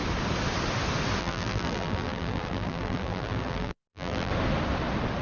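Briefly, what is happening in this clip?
Steady rushing of a large waterfall, the Krka river cascading over its travertine steps.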